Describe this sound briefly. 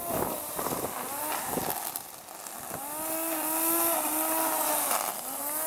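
Corded electric string trimmer running as it cuts grass, its motor whine sagging and recovering in pitch over and over.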